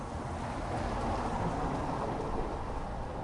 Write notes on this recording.
This was recorded in front of a small building which exist a restaurant at the first floor and an English school at the second one. It was recorded by a Tascam DR-05 placed on the floor of a busy avenue.